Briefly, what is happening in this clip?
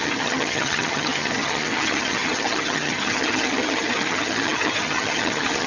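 A small trickling waterfall splashing steadily into a shallow stream pool.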